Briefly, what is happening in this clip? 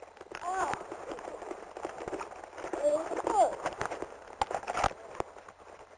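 Distant shouting voices, a few short yells with rising and falling pitch, over a steady background hiss.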